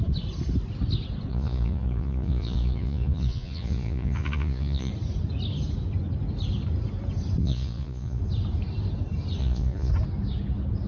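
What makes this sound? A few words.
house sparrow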